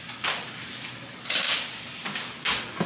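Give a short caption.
Soft rustling and scuffing as a rug gripper strip is handled and pressed down on the floor under a kitchen mat, in a few short bursts.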